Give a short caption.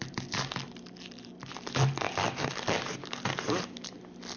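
Clear plastic wrapper on a salami stick crinkling and tearing as a knife cuts it open.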